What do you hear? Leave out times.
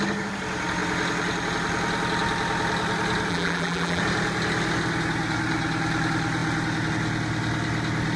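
Detroit Diesel engine of a 1997 Oshkosh T-3000 aircraft rescue fire truck idling steadily.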